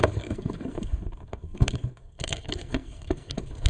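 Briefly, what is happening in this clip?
Clear plastic blister packs of miniature figures crinkling and clacking as they are handled, with many irregular sharp clicks and knocks.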